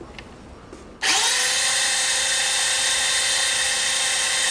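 Handheld electric drill with a universal step bit starting up about a second in, then running at a steady high whine as it enlarges a hole in an aluminum panel.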